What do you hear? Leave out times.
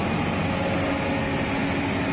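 Mobile rail flash-butt welding plant's power unit running steadily: a loud, even machine noise with a constant hum.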